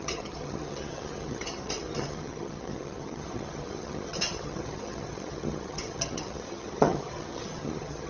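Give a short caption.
Metal spoon clinking and scraping against a stainless-steel puttu tube and a glass bowl as jowar flour and coconut are spooned in, in scattered light clicks.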